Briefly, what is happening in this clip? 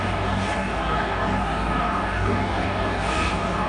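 Train at the platform running steadily, with a low rumble and a steady whine.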